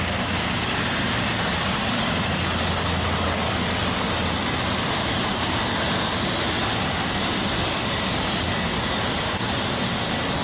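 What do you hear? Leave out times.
Steady jet engine noise from a taxiing Embraer 190 and its CF34 turbofans, an even hiss and rumble with a low hum, starting after a brief silence.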